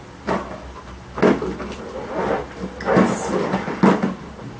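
Hollow plastic clacks and knocks as a toy kitchen set is folded shut into its plastic carry case: a handful of sharp knocks, the loudest about one and a half seconds in.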